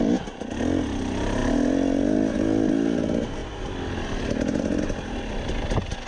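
Husqvarna TE250i two-stroke dirt bike engine revving up and down under changing throttle while riding, with its pitch dipping briefly a couple of times and a few knocks.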